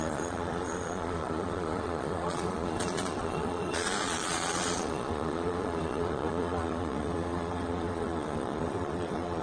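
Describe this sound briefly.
ADtranz diesel locomotive and its passenger coaches rolling through a station, a steady engine and wheel rumble with a faint steady tone.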